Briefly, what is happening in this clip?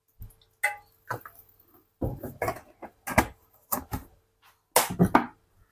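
Irregular short knocks and clatters of kitchen utensils and containers being handled, with brief quiet gaps between them.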